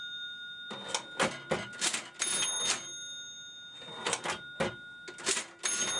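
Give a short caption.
Antique National Cash Register model 39 being rung up: its keys clack down.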